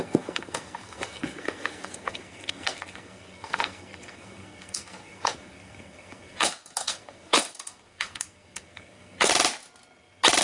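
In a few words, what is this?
airsoft gun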